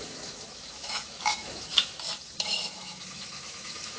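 A steel spoon scraping and clinking against a clay bowl and a small bowl as pounded chopped onion is scooped out, with a few sharp clinks around the middle.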